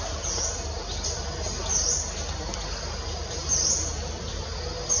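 An animal's short, thin, high-pitched chirps, each a quick dip and rise in pitch, about six of them at irregular gaps of roughly a second, over a steady low rumble.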